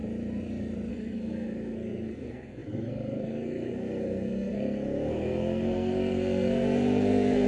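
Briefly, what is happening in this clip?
ATV (quad) engine running as it is ridden on a dirt trail, its pitch rising and falling with the throttle.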